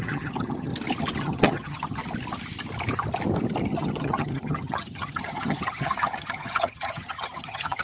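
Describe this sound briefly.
Water lapping against a small wooden boat's hull, with wind on the microphone, steady throughout.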